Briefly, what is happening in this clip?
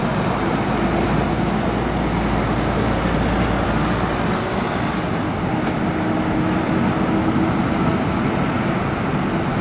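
Heavy-haulage convoy on a street: a truck and a multi-axle vessel-bridge trailer rolling along, steady engine and tyre noise mixed with passing traffic.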